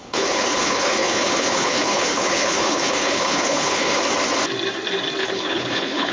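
Drill press running, a twist drill boring through a flat steel strap: a steady motor whine with the grind of the bit cutting. About two-thirds of the way through the sound changes abruptly and turns duller.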